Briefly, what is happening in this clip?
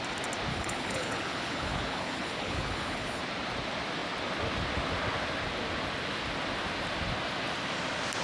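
Steady rushing of Mutarazi Falls mixed with wind.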